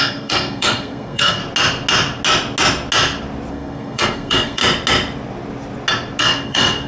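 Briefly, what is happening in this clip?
Hammer blows on steel fabrication pieces.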